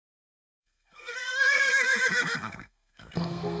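A horse whinnying: one call lasting under two seconds, starting about a second in, with a fast quaver running through it.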